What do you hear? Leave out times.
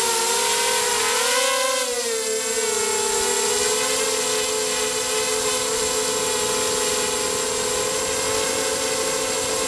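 Emax Nighthawk 250 racing quadcopter's brushless motors and propellers whining steadily in fast, low flight, heard close through the onboard GoPro's microphone.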